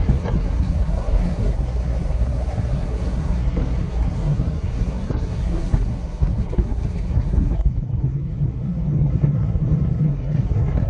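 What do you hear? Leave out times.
Wind buffeting the microphone of a racing cyclist's action camera at speed: a steady, loud low rumble.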